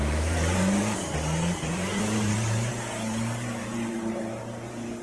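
Off-road 4x4 engine revving hard in repeated surges as it works to climb out of a mud pit, then settling to a steadier note and fading.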